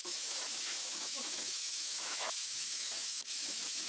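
Compressed-air blow gun hissing steadily as it blows dust off a bandsaw, with two brief breaks in the airflow.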